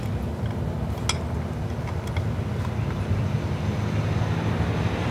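A hand screwdriver driving a screw through a metal floodlight mounting bracket into the electrical box, giving a few faint clicks, one sharper about a second in, over a steady low rumble.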